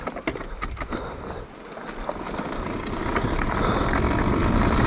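A 2008 Kawasaki KX250F dirt bike being ridden along a paved road: a steady rush of riding noise that grows louder from about two seconds in as the bike picks up speed, with a few sharp clicks near the start.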